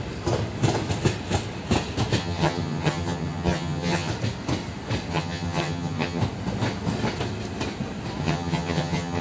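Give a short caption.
Passenger train running at speed, its wheels clattering steadily over rail joints.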